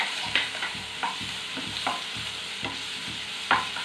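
Onion frying in hot oil in a pan, a steady sizzle, while a spoon stirs and scrapes the pan with several short knocks against it, the sharpest near the end.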